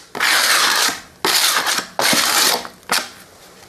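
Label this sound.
filling blade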